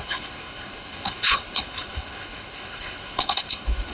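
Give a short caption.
Clicking of a computer mouse and keyboard, in scattered single clicks and quick runs.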